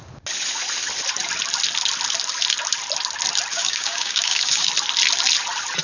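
Water running from an outdoor tap through a hose spout, trickling and splashing steadily. It starts abruptly about half a second in.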